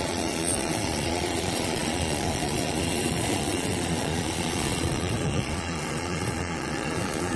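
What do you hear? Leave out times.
Jet aircraft turbine running steadily on the apron: a continuous rush with a thin, steady high whine.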